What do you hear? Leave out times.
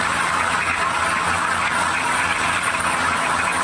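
A passenger train running along the track, heard from a carriage window: a steady rush of wind and rolling wheels over the low hum of the diesel locomotive.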